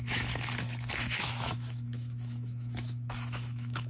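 Taped kraft-paper envelope being handled and opened: paper and tape crinkling and rustling, busiest in the first couple of seconds, then only light scattered ticks of handling. A steady low hum runs underneath.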